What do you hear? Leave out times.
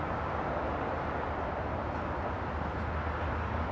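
Engine noise passing by.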